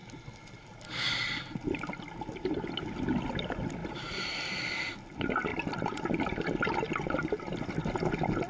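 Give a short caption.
Scuba regulator breathing heard underwater.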